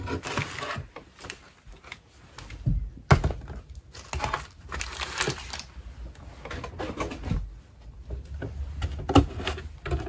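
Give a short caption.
Ration packaging being handled: plastic and foil food packets crinkling and rustling in irregular bursts, with a few sharp knocks as tins and packets are moved on a table.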